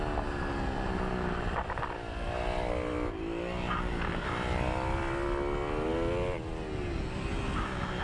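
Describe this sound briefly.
IMR GP20 pit bike's engine at race pace.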